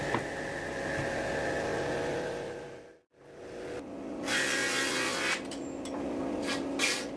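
Electric table saw running steadily, with a few light knocks as timber pieces are handled on its table; the sound fades out about three seconds in. A second woodworking machine then comes up running with a steady hum, broken by several short noisy bursts as a board is fed across it.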